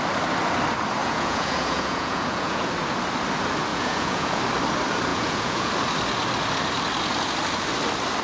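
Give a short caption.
Road traffic noise.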